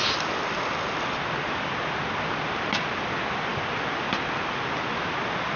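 Wood fire burning in a steel fire pit: a steady hiss with two sharp pops from the burning wood, the louder one about two and a half seconds in and a fainter one about a second and a half later.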